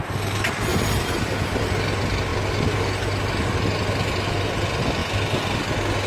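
Steady low mechanical hum and rumble, with one sharp click less than half a second in.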